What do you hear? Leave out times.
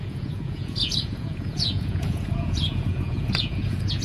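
Small birds chirping over and over in short, high, falling notes.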